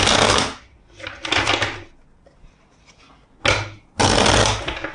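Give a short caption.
A tarot deck being shuffled by hand, in three spells of two or three short, crisp bursts of cards sliding against each other, with quiet pauses between the spells.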